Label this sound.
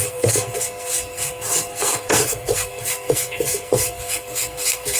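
spatula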